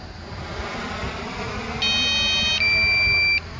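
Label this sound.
drone controller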